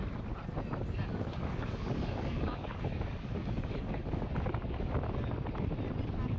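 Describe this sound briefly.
Wind buffeting the microphone, a loud steady rumble heaviest in the lows, with indistinct voices underneath.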